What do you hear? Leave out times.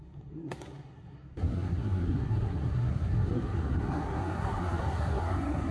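Sports car exhaust popping and crackling as the car pulls away.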